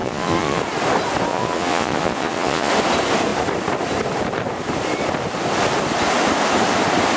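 Heavy storm surf breaking and washing in with a steady rush, with wind buffeting the microphone.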